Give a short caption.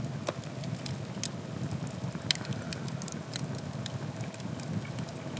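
Wood campfire crackling, with sharp irregular pops and snaps over a low steady rush of flame.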